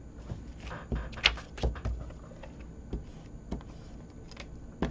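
Paper and cardstock being handled on a tabletop: scattered soft taps and light rustles as a patterned paper panel is pressed onto a card base and the card is set down.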